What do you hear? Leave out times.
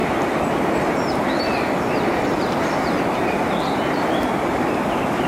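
Forest ambience: small birds chirping over a steady rushing background noise.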